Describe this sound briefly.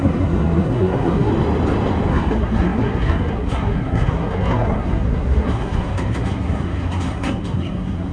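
Freight train wagons carrying waste containers rolling past at track side.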